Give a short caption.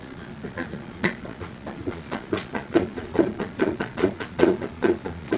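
A screw being turned by hand into a desk panel during assembly.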